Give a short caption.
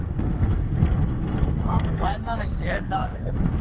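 A vehicle driving on a rough gravel road: a steady low rumble of engine and tyres, with frequent knocks and rattles from the body jolting over stones, heard from inside the cabin.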